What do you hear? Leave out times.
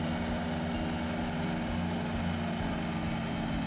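Grillo FD 2200TS ride-on front-deck mower's engine running steadily.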